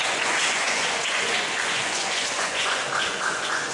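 Crowd of spectators applauding, steady and loud, with voices mixed in.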